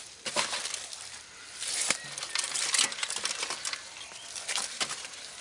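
Hands rummaging through leaves and live fish inside an old computer case, with scattered sharp clicks and knocks against its plastic and metal panels and rustling in between.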